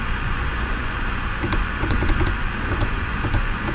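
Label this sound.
computer clicks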